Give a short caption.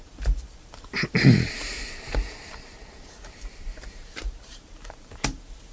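Trading cards being flipped through by hand: scattered light clicks and taps as cards are slid off a stack.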